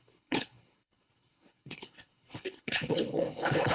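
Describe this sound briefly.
Handling noise at a table: scattered taps and clicks as trading cards and boxes are moved and set down.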